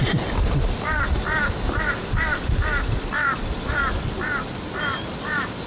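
A bird calling over and over, a short arched call repeated about twice a second, starting about a second in and running on evenly.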